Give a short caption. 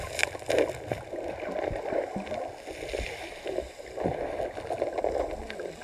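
Muffled underwater sound from a camera in its waterproof housing: a fluctuating watery rumble, with a few sharp knocks.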